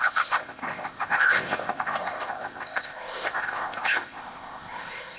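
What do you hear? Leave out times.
Backyard chickens clucking again and again.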